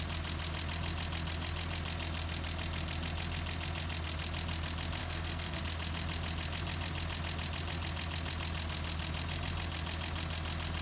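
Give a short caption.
1989 BMW 325i's M20B25 inline-six idling steadily.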